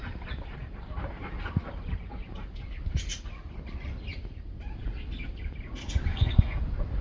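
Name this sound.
budgerigar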